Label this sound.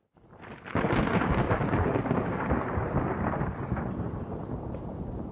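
thunder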